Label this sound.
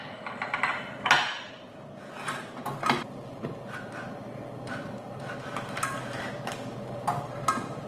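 coffee grinder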